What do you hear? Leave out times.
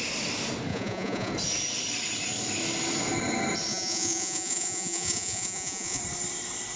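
Stadler FLIRT electric multiple unit pulling into the platform: rolling rumble with a thin, gliding electric whine.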